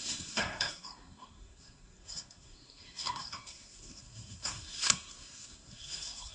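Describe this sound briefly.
Steel ladder tree stand sections clanking against each other as they are handled and set down, several sharp knocks each with a brief metallic ring, between rustling and crunching in dry leaf litter.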